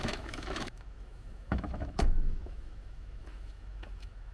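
Bags rustling in a car boot, then the tailgate of a Volkswagen Golf hatchback shut with one heavy thump about two seconds in.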